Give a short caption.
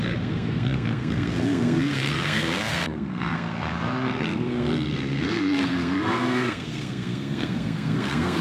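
Four-stroke motocross race bikes running hard on the track, their engines revving up and backing off again and again.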